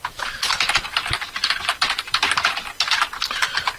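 Fast typing on a computer keyboard: a dense, irregular run of key clicks.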